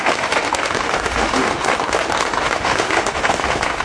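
An audience applauding: many hands clapping together without a break.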